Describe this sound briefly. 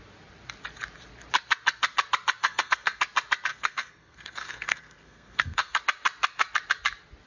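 Candy-coated chocolates rattling and clicking against hard plastic cups as they are poured and shaken.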